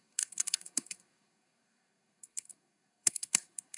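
Computer keyboard keys clicking in three short bursts of typing, each a quick run of sharp taps.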